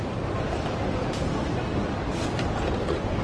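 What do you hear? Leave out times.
Steady, loud rumbling outdoor noise with faint voices of a crowd mixed in.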